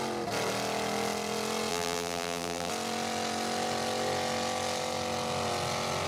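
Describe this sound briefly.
Lifted mud-bog pickup truck engine revving hard as the truck ploughs through a mud pit.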